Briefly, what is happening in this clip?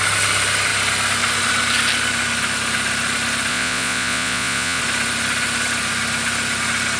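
Audi 80 B4 2.0-litre ABT four-cylinder petrol engine idling steadily, heard from the open engine bay.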